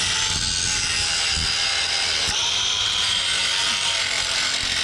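Angle grinder running steadily against steel, grinding off the welds of an emblem on an excavator thumb: a constant high whine over the rasp of the disc on the metal.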